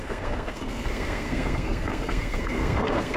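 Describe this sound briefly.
Mountain bike riding down a rocky dirt singletrack: tyres rolling over dirt and stones, and the bike rattling with sharp knocks over the rocks. Wind rushes steadily over the microphone.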